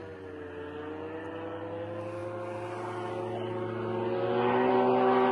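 Engine of a long-range attack drone in flight: a steady droning hum with a clear pitch that grows steadily louder as the drone comes nearer.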